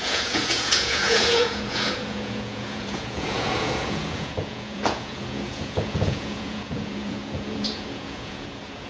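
Rustling of a fabric tapestry, with scattered light knocks and clicks, as it is handled and hung on a wall; a faint steady low hum runs underneath.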